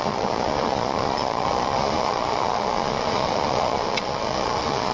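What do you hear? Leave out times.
Freight train wagons rolling past close by, a steady loud rumble and rattle of wheels on rail.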